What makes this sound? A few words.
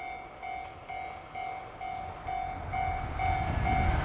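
train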